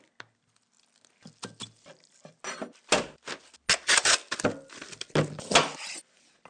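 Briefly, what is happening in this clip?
Food-prep sounds: a kitchen knife slicing and chopping bell peppers on a wooden cutting board, crisp cuts and knocks in irregular bursts with short pauses, along with food and utensils set down on the board and in a glass bowl.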